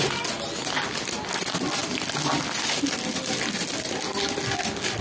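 Thin clear plastic bag crinkling as it is handled, a scattered run of small crackles.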